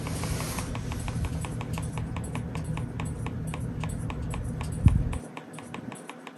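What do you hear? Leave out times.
Gigabyte G5 laptop keyboard keys clicking in a fast, even run of presses, as if a key is being tapped repeatedly.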